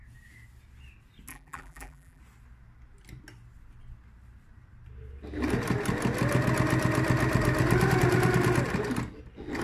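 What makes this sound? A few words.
sewing machine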